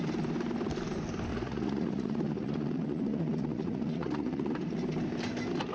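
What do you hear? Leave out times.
Tractor engine running steadily under load while ploughing.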